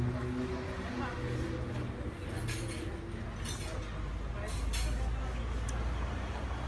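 Low engine rumble of a road vehicle passing, swelling about four and a half seconds in and fading near the end. Two sharp clinks of tableware come before it, the second just as the rumble rises.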